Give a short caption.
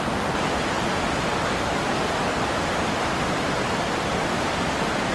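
Rushing water of river rapids and a waterfall, loud and steady throughout.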